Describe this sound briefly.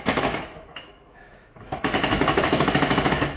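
Rapid metallic rattling as the crankshaft of a Mercury inline-six outboard is turned by hand in its bearing carriers on the block.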